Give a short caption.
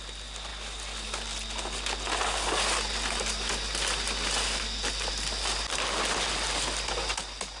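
Large fan-palm fronds rustling, crinkling and swishing as they are handled and moved about, in irregular sweeps.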